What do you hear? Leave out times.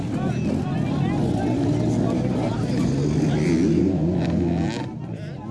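Several dirt-bike engines running and revving, rising and falling in pitch, with people's voices mixed in.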